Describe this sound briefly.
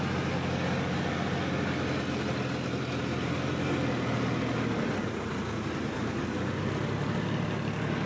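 Sonalika DI-50 RX tractor's diesel engine running steadily while working wet, muddy ground.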